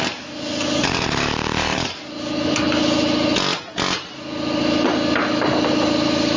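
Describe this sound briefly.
Pneumatic air hammer with a chisel bit rattling against a stubborn pressed-in part in a steel Corvair front control arm held in a vise.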